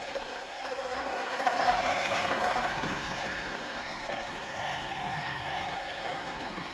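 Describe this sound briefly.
Hornby OO gauge Pacer twin-car railbus model running on its track, its small electric motor giving a steady whine over the rattle of wheels on the rails.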